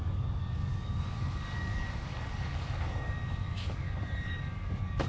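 Steady low rumble of wind on the microphone, with faint high steady whining tones over it and a single sharp click about four and a half seconds in.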